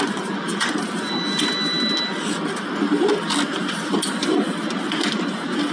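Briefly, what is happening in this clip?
Rubber refrigerator door gasket being pulled out of its channel by gloved hands: irregular sharp clicks and snaps as it pops loose, with a steady background noise.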